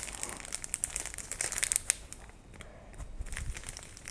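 Clear plastic packaging sleeve crinkling and crackling as it is handled and turned over in the hands, searched for its opening. The crackles come thick for about the first two seconds, then thin out to scattered ones.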